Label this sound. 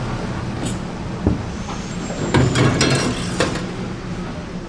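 dish clatter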